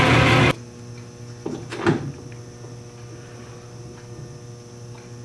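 Metal lathe running steadily while a reamer cuts through the bore of a spindle; the sound cuts off suddenly about half a second in. A faint steady hum follows, with one brief small clatter a little later.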